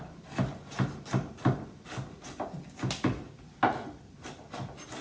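Kitchen knife chopping ginger finely on a wooden cutting board: a run of sharp knocks of blade on wood, a few strokes a second and unevenly spaced.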